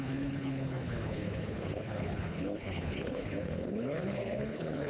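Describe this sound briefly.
KTM 125 SX two-stroke single-cylinder motocross engine under way, revving up and dropping back again and again as the throttle is worked around the track.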